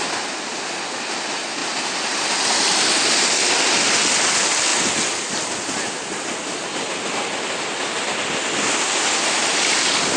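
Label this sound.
ocean waves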